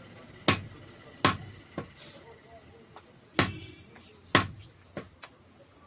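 Heavy butcher's cleaver chopping beef on a wooden chopping block: four heavy chops at uneven intervals, with several lighter knocks between and after them.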